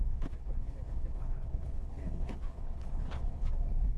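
Car driving on a rain-soaked road: a loud, steady low rumble of road and engine noise, with a few short sharp clicks.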